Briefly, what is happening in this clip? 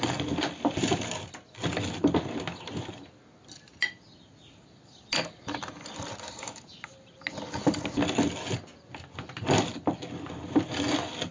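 Hand-cranked metal meat grinder crushing hard lollipop candy: a gritty crunching and grinding with many sharp cracks as the crank turns.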